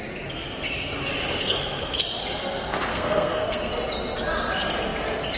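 Badminton rally in a large hall: sharp racket strikes on the shuttlecock, several scattered through, over a steady murmur of crowd voices.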